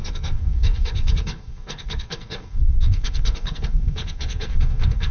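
A coin scratching the coating off a lottery scratch-off ticket in fast repeated strokes, in several runs with short pauses between.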